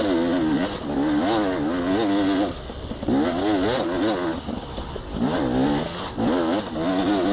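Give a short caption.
Dirt bike engine revving up and down as the throttle is worked on and off through the trail.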